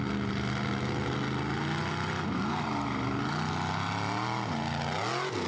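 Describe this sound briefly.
Mega truck engines revving hard again and again, the pitch climbing and dropping with the throttle as the trucks race a dirt track.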